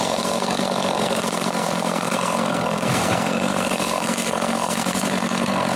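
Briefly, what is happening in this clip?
Chainsaw running steadily at a near-constant pitch.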